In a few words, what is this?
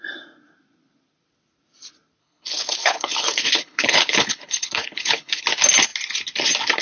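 metal parts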